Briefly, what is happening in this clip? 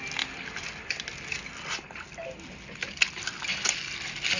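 Close-up eating: biting and chewing with wet mouth clicks and crunches, mixed with the crinkle of plastic food gloves.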